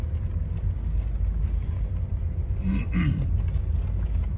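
Steady low rumble of a car driving slowly, heard from inside the cabin, with one short voice sound about three seconds in.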